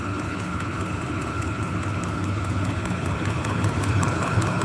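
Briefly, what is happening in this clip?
Diesel air heater running steadily.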